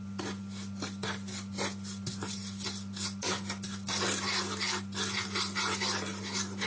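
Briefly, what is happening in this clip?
A spatula stirring and scraping sugar syrup in a nonstick pan, with quick clicks and taps.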